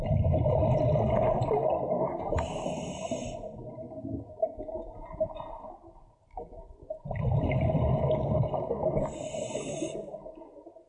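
Scuba diver breathing through an open-circuit regulator, heard underwater: two long bursts of exhaled bubbles rumbling and gurgling, about seven seconds apart, with the regulator's hiss.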